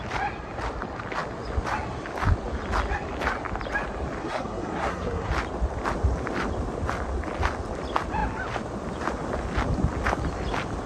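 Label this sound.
footsteps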